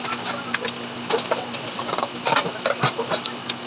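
Saluyot (jute mallow) leaves being picked off their stems by hand: a run of small snaps and clicks, with one sharper click about two and a half seconds in.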